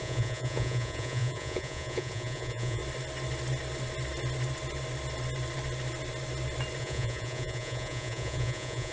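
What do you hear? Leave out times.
Electric stand mixer running steadily with its flat beater, creaming butter while sugar is added a little at a time.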